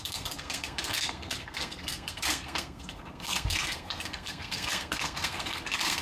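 Foil pouch of a trading-card pack being torn open and crinkled by hand: irregular crackling and rustling with sharp clicks.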